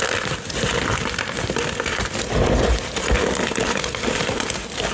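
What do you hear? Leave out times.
Hands squeezing and crumbling purple-dyed gym chalk dusted with cornstarch: a dense run of crunching and crackling.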